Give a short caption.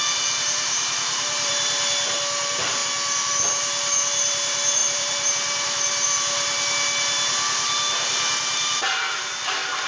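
CNC router spindle, a router motor fitted with a 6 mm end mill, running with a steady whine as it cuts 3 mm acrylic sheet.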